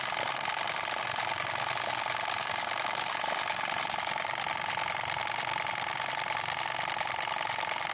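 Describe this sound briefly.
Small motor of a miniature diesel water pump model running steadily with a fixed whine.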